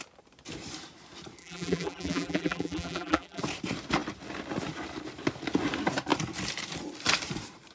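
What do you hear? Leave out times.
Plastic packaging crinkling and rustling in irregular bursts as parcels in black plastic bags and clear sleeves are handled and unwrapped, with some tearing.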